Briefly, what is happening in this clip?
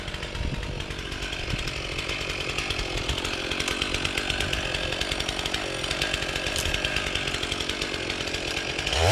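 Chainsaw revving up and cutting into a downed log.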